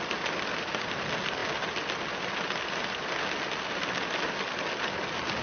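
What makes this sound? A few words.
rain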